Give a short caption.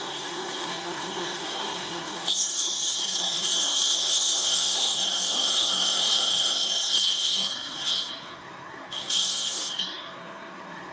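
Metal lathe with its cutting tool facing a large spinning metal disc: a steady high-pitched hiss and whine over the hum of the running machine.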